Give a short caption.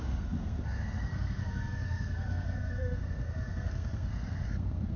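ATV engine running under way, a loud, steady low drone.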